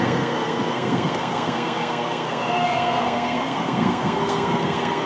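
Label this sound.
diesel railcar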